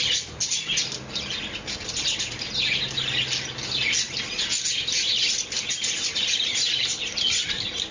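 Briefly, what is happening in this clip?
Budgerigars chirping and chattering without a break, many quick high chirps overlapping.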